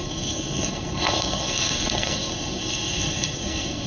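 Dried herb leaves being crumbled and sifted by hand inside a zip-top plastic bag: a faint, crackly rustle with a few sharp ticks, the loudest about a second in.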